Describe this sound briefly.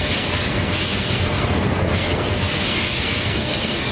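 Freight train working upgrade.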